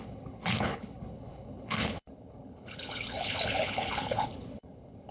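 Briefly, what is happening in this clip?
Plastic wrap being handled.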